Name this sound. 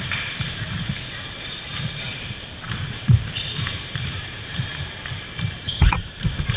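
basketball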